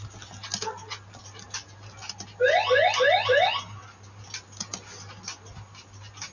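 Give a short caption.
Computer keyboard keys clicking on and off as text is typed, over a steady low hum.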